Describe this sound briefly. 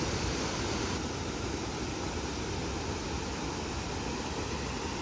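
Mountain river rushing over rapids and low stepped weirs: a steady wash of white water.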